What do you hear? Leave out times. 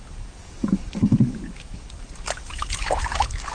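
Hands splashing and sloshing through shallow muddy water, with short wet slaps and squelches as they grope in the mud.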